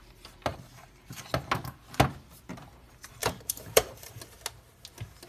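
Scattered sharp plastic clicks and knocks, a dozen or so at uneven intervals, from a printer's external ink tank unit being handled and moved against the printer.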